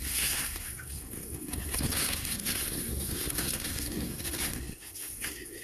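Bird calling in the background, low-pitched and cooing, with leaves and vines rustling and brushing close by.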